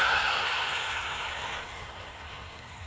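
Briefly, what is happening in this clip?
ECX Torment 1/18 RC truck's 380-size brushed electric motor and drivetrain whining at full throttle on a NiMH battery, with tyre noise on asphalt. It builds to a pass at speed and fades away.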